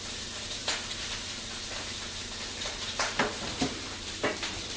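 Sheets of a paper script being handled and leafed through on a table: a few short rustles and taps, mostly between three and four and a half seconds in, over a steady hiss.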